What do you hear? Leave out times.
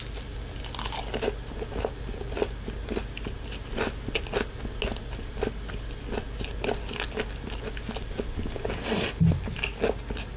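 Crunchy bites into a battered, deep-fried sweet potato slice (goguma twigim), close-miked, with steady chewing between them.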